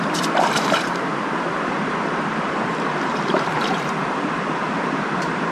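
River water flowing steadily, a constant rushing hiss, with a few brief sharper sounds about half a second in and again near the middle.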